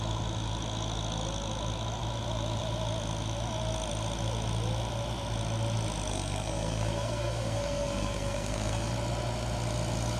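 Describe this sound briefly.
Kubota M6040S tractor's four-cylinder diesel engine running steadily while it drives a rotary tiller through flooded paddy mud.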